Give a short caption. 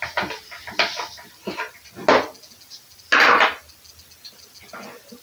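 Irregular clicks, knocks and rustles of wires, a splitter switch and other wiring parts handled on a wooden table.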